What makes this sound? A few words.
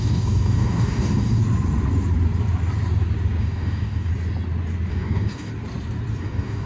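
freight train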